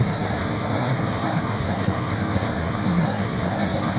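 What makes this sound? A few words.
waterfall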